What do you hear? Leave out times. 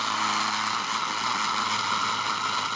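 Craftsman V20 cordless 10-inch electric chainsaw cutting into a hardwood stump with a dull chain.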